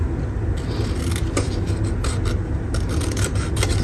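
Small craft scissors snipping through a scrap of stamped white card: several faint, short snips at an irregular pace.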